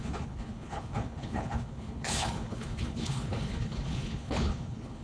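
Sharpie marker tip scratching across paper in a string of short strokes as a word is written, then one longer stroke as it is underlined. A short soft knock comes about four and a half seconds in.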